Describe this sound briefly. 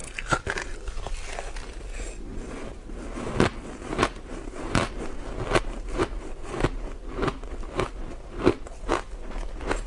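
A person biting and chewing mouthfuls of crisp blender-shaved ice close to the microphones.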